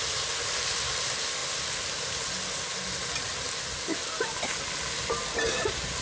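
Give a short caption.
Water splashed into a hot clay pot of chicken fry, setting off loud sizzling and hissing steam. The sizzle slowly fades, with a few sharp pops and clicks.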